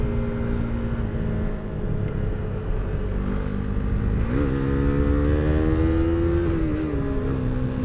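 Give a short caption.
Husqvarna Svartpilen 401's single-cylinder engine pulling steadily at speed, with wind rushing over the microphone.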